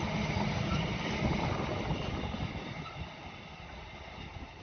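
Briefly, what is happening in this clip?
A train running past on the line, a steady rumble with a low hum.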